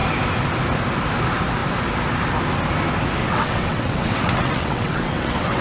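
Fire engine running steadily, a constant low engine hum under an even wash of noise.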